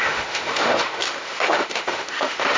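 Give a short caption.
Clothing and a blanket rustling and scraping, with soft irregular knocks, as a man sits down and lies down on a bedroll on a wooden floor.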